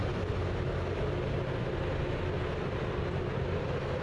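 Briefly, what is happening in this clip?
Loram rail grinder train passing over a steel truss railway bridge: a loud, steady drone of its engines and rolling wheels.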